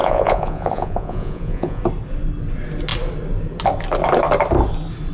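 Clicking and clatter of backgammon play: hard checkers picked up and stacked in the tray, then dice rattled in a cup and thrown onto the board, a flurry of clicks about three and a half seconds in.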